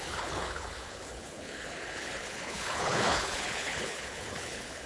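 Sea waves breaking and washing up the beach at the water's edge, one wave's wash swelling louder about three seconds in.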